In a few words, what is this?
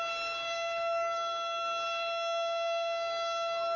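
air raid siren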